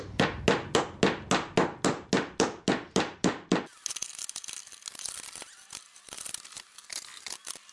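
A mallet rapidly knocking a glued dovetail joint in an oak drawer home, about three and a half even taps a second, stopping suddenly about three and a half seconds in. After that, scattered clicks and rattles of quick-grip bar clamps being set and tightened.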